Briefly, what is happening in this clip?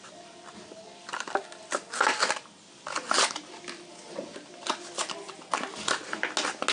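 A Hot Wheels blister package being worked open by hand: the plastic bubble and card crinkling and cracking in irregular snaps and clicks, with pauses in between.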